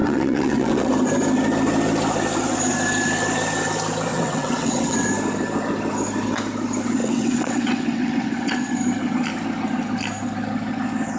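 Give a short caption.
Twin-turbocharged V8 of a 2001 C5 Corvette, with a built motor, turbo cam and STS remote-mount twin turbos, idling steadily.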